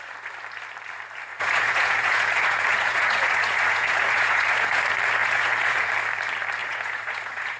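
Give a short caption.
Audience applauding in a hall.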